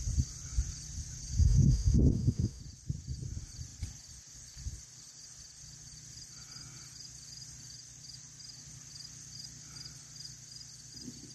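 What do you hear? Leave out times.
Insects chirping steadily in a rapid, even pulse through the summer woods.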